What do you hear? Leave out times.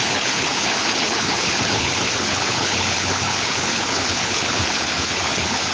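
Heavy rain pouring down in a steady, dense hiss, with rainwater running across the road.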